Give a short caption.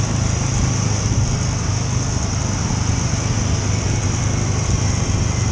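Scooter engine running steadily under way, with a constant low hum and wind and road noise over it.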